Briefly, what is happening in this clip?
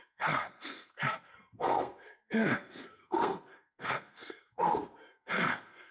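A man breathing hard from exertion while sprinting in place.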